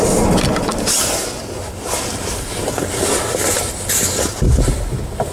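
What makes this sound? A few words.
freight train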